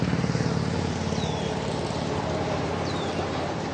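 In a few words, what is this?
vehicle engine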